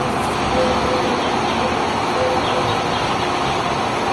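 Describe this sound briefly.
Outdoor nature ambience from a film soundtrack, played back over speakers in a room: a steady hiss with a faint insect-like buzz that comes and goes, and a few faint high chirps.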